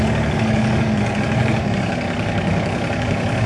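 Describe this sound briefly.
Kramer 5035 compact wheel loader's diesel engine running as the machine works and manoeuvres, its level rising and falling several times with the load.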